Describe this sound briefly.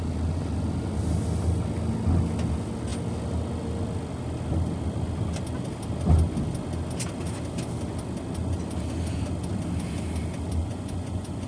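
Steady engine and road noise heard inside a moving car's cabin, with a few sharp knocks or clicks along the way.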